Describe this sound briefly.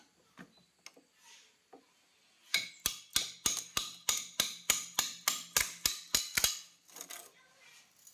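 Metallic clicking and knocking from work on a box of sealed lead-acid batteries.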